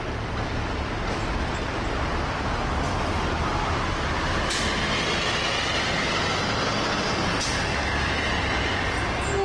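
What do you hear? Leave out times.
Diesel freight locomotive horn sounding a chord as the train approaches a road crossing.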